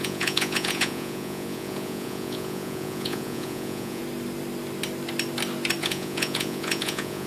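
Computer keyboard keys being typed in two quick bursts of clicks, one near the start and a longer one in the second half, over a steady low electrical hum.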